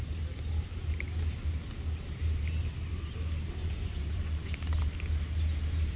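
A steady low rumble throughout, swelling and easing, with a few faint high bird chirps and a couple of sharp clicks near the end.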